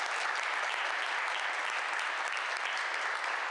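Audience applauding, a steady dense clapping of many hands.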